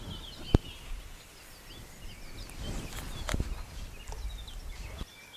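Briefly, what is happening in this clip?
Songbirds singing and calling.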